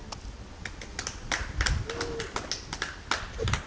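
A few people clapping sparsely and unevenly, scattered single handclaps at the end of a piano performance, as the piano's last notes cut off.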